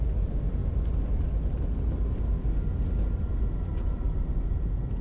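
Steady engine and road rumble of a GMC Safari van driving along the road, with a faint steady whine over it.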